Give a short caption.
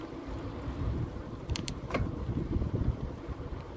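Bicycle riding along an asphalt path: steady tyre and wind noise with a faint low hum underneath.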